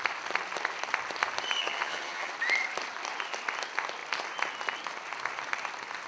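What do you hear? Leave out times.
Audience applauding: the clapping breaks out suddenly and keeps going steadily.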